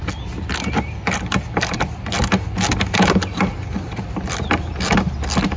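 Irregular clicks and light knocks from a hand tool working an 8 mm bolt loose on a car's air intake, over a faint low hum.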